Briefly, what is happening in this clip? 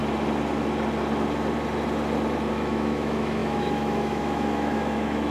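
Kubota B2601 compact tractor's three-cylinder diesel engine running steadily at working speed, driving a PTO stump grinder at a stump.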